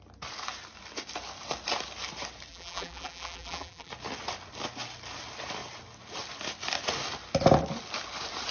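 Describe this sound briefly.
Packaging crinkling and rustling as parcels are handled and opened by hand.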